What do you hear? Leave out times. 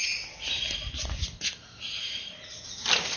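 Outdoor birds chirping in short calls, mixed with scattered rustles and knocks and a low rumble from the handheld camera being moved about.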